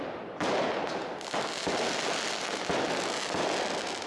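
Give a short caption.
New Year's Eve fireworks: a dense, continuous barrage of firecrackers and rocket bursts.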